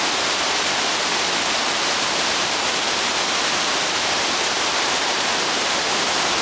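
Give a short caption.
Waterfall: many streams of water pouring off a cliff and cascading over rocks, a loud, steady rush of water that doesn't change.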